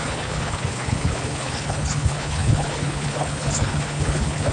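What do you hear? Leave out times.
Running stream: a steady rush and gurgle of flowing water.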